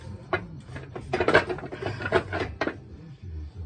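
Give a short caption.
Metal clinking and clattering in several short bursts as a 1984 Chevy wrecker's manual transmission is worked back off the clutch and flywheel.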